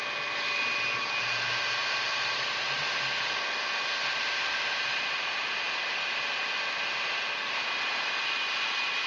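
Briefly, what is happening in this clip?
Electric heat gun running steadily: a constant rush of blown air with a steady whine from its fan motor.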